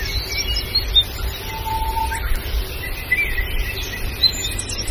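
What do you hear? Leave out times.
Small birds chirping and twittering: many short, high calls scattered throughout.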